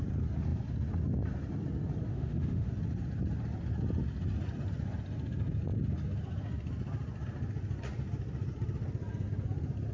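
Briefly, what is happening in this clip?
Street sound in a narrow town lane: a motorbike engine running as a steady low rumble.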